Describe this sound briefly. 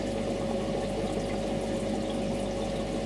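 Aquarium filter running: water trickling and bubbling steadily over a constant hum.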